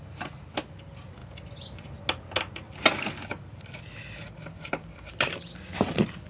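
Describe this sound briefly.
Screwdriver and small screws and clips clicking, tapping and scraping against an LED floodlight's housing as it is unscrewed and taken apart.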